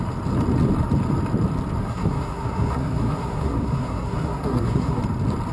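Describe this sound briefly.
Wind rushing over a handlebar-mounted GoPro Hero 2 on a moving bicycle: a steady, loud low rumble.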